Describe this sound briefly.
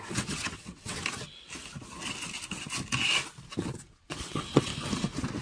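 Plastic-bagged parts crinkling and cardboard scraping and knocking as a hand rummages through a packed box, in irregular clicks and rustles.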